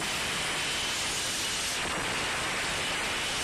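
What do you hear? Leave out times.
Homemade table saw, its circular blade belt-driven at 1:1 by an old 360 W washing-machine motor, cutting through a sheet of chipboard.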